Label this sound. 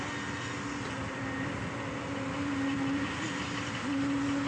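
concrete pump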